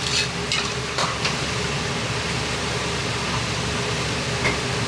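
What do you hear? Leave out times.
Hot oil sizzling over a steady kitchen roar, with scattered sharp clinks of metal wire frying baskets knocking against the wok and stockpot as oil-blanched pork is lifted out and drained.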